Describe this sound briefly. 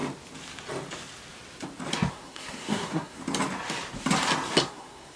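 Handling fabric and a small iron on a padded pressing board: soft rustles of cotton being laid out and smoothed, and light knocks and scrapes as the iron is set down and slid over the seam of a quilt block.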